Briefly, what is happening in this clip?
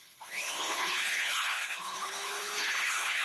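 Corded electric hand planer shaving the edge of a wooden board.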